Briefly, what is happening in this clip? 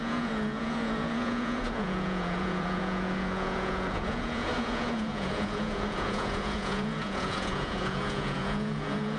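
Ford Cortina's engine racing, heard from inside the car: the engine note rises and falls repeatedly as the car accelerates and lifts off.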